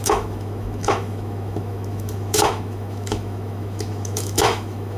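A cooking utensil jabbing and breaking up cakes of Maggi instant noodles in a metal pot of water, giving four sharp knocks against the pot, over a steady low hum.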